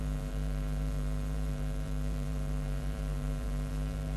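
Steady electrical mains hum: a low, unchanging drone with a row of higher overtones that gives it a buzz.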